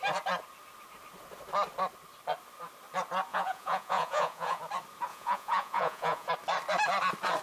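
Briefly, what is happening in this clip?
A flock of white domestic geese honking over and over in noisy bursts as they chase one another.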